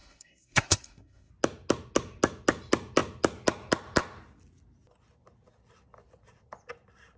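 Pneumatic staple gun firing four staples in two quick pairs, then a small hammer tapping brass upholstery tacks into a fabric-covered wooden stool frame, about four strikes a second, stopping about halfway through. Faint light taps follow.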